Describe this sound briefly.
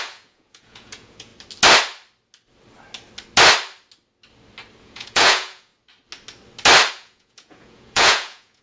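Compact pistol fired at a steady pace.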